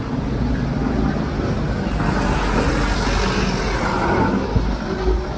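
Street traffic: motor vehicle engines running and passing, growing louder in the middle as a box truck goes by close, with a short knock about four and a half seconds in.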